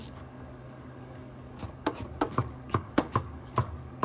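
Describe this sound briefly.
Screwdriver tightening the metal hose clamp on an AEM cold air intake's cone filter.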